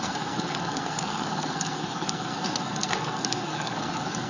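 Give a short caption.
Steady engine drone with a constant high hum, typical of a fire engine running its pump to supply hose lines. Scattered crackles and a few sharp pops come from the burning motorhome.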